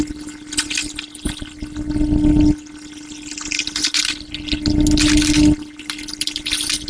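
A sheet of watercolour paper being slit with a paper knife: short scratchy rasps of the blade through the paper, strongest about four to five and a half seconds in. A low hum comes and goes twice.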